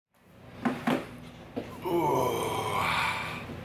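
Close handling noise of a camera being set up: a few sharp knocks and rustles about a second in. Then a man's wordless voice sound in a small room, just before he starts talking.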